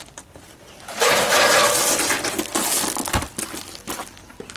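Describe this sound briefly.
Footsteps crunching on gravel.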